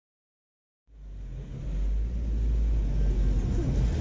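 Silent for about the first second, then street noise comes in and holds: a steady low rumble of road traffic with a hiss above it.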